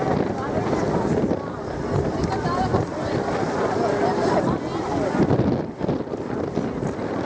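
A moored ferry's engine running steadily under indistinct chatter of people nearby, with wind buffeting the microphone.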